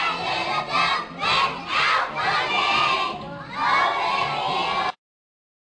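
A group of young children shouting together loudly, their many voices rising and falling. The sound cuts off suddenly about four and a half seconds in, leaving dead silence.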